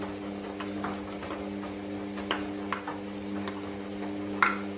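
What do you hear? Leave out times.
A Hoover Dynamic Next washing machine's drum motor hums steadily as the drum tumbles the wash.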